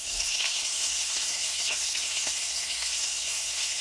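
Crappie fillets sizzling as they fry in a cast-iron skillet, with scattered taps and scrapes of a utensil against the pan, the sharpest about two seconds in.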